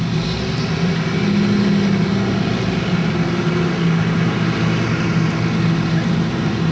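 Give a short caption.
A John Deere combine harvesting soybeans.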